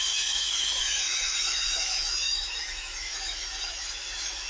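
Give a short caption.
Handheld hot-air dryer blowing steadily over a gel printing plate, drying thick acrylic paint.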